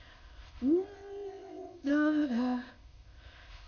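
A woman humming two held notes, about a second each, the second one lower and sliding down at its end.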